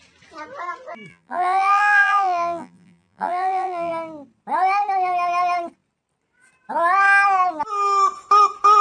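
Domestic cat giving four long, drawn-out meows, each about a second long and rising then falling in pitch. Near the end a quick run of short pitched calls follows.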